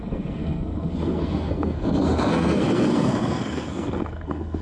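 Skis sliding and scraping over hard-packed groomed snow, swelling loudest about two seconds in and easing off near the end, with wind noise on the microphone.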